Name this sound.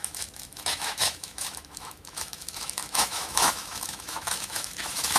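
plastic mailer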